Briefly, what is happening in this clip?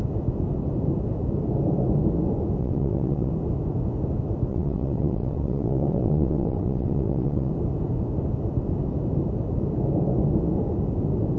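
Infrasound recording from the Ravne tunnels, an original signal of about 7 Hz shifted two octaves up to about 28 Hz and played as a loop.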